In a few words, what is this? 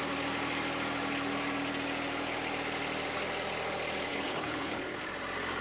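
tractor engine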